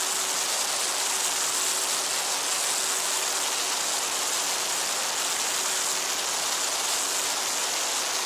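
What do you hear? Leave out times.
FX-79 flying-wing FPV plane in flight, heard from its onboard camera: loud, steady wind rush over the microphone with a steady hum from the motor and propeller underneath.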